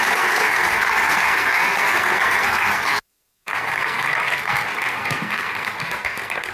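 Audience applauding steadily. The applause drops out for a split second about three seconds in, then returns and fades away near the end.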